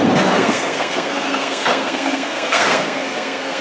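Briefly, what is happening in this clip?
Auto rack freight cars rolling past at speed: a loud, steady rumble with irregular clacks of wheels over rail joints and a steady droning tone.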